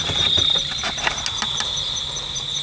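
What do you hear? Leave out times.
Evening insect chorus: a steady high-pitched trill with a faster, evenly pulsing chirp above it, typical of crickets or katydids. A few light clicks and knocks break through.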